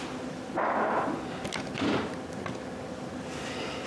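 Hard plastic sewing machine carrying case being set down on a cloth-covered table: a short rustling whoosh about a second in, then three sharp clicks, one with a low knock, over the next second or so.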